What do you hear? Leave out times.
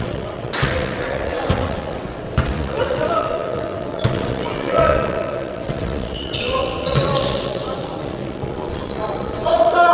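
Basketball game sounds in a large gym hall: the ball bouncing on the wooden court in a run of short knocks.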